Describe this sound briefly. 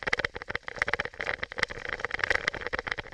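Specialized downhill mountain bike ridden fast down a dirt trail: a steady rush of wind and tyre noise over the ground, broken by frequent clatters and knocks as the bike hits bumps. Wind on the microphone dominates.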